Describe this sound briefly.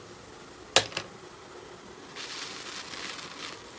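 Slime being squeezed, poked and kneaded by hand.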